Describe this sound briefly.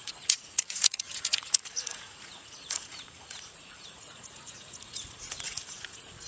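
Rustling, slapping and sharp clicks as a freshly hooked fish thrashes and is handled into a woven bamboo basket.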